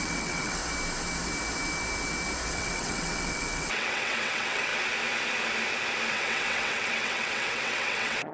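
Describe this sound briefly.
Twin afterburning turbofan engines of MiG-31BM interceptors. First comes loud jet noise with a steady high whine, changing abruptly a few times.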